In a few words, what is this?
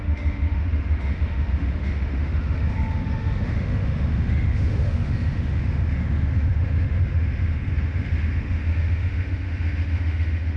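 train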